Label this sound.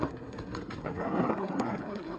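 wind noise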